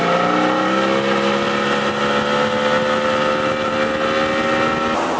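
Mercury-built Tracker outboard motor running at high speed, with the rush of the boat's wake; the engine's pitch climbs a little over the first couple of seconds and then holds steady. About five seconds in the engine tone breaks off abruptly, leaving only the rushing noise.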